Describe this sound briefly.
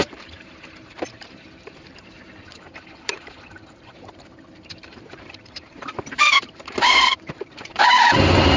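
Hand-held power tool unbolting parts in a car's engine bay.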